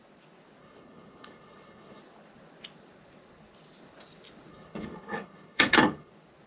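Heat-shrink tubing being pushed by hand over a USB cable's plug: two faint clicks, then three short rubbing and scraping sounds in the second half, the loudest about five and a half seconds in.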